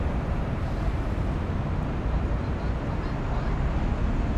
I have been conducting these recordings as an observer however sometimes my kindliness gets the better of me to help someone out. In this situation, I disregarded all the measures I have put in place to protect myself from the spread of Covid-19 and wanted to help a tourist capture his time in front of Belfast City Hall. Only after did I realize what I had done and cleaned my hands and equipment. Naturally, we are beings of interaction and I have not interacted with strangers in close to 5 months, it felt needed to help, to feel human again. It also changes my overall project from not only being observation but interactive audio soundscape journalism.
Northern Ireland, United Kingdom, 4 July 2020, 16:30